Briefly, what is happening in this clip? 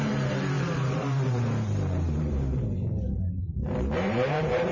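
A vehicle engine revved up and down over and over.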